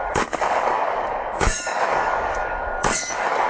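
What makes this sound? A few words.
pistol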